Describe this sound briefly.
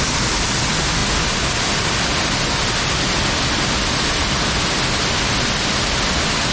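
Athirappilly Falls pouring down the rock face into its pool: a loud, steady rush of falling water that does not change.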